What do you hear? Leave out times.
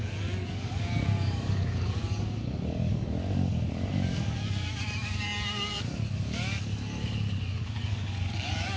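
Several small kids' motocross bikes riding round a dirt track, their engines revving up and down with overlapping rising and falling notes.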